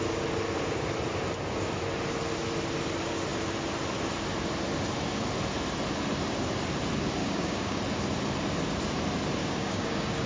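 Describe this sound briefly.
Three-head wide-belt planer sander running, a steady mechanical drone with a few humming tones that shift over time.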